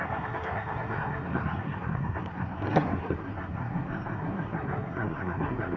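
Outboard motor running steadily, with one brief louder sound about two and a half seconds in.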